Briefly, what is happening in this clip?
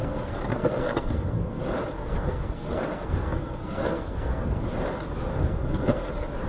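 Longboard wheels rolling on a paved path: a steady rumble with frequent irregular clicks and knocks, while the rider kick-pushes along.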